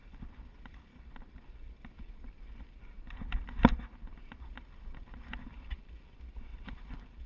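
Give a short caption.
Mountain bike riding fast down a rough dirt forest trail: a steady rumble of wind on the microphone and tyres on dirt, with the bike rattling and clattering over bumps and roots in several sharp knocks.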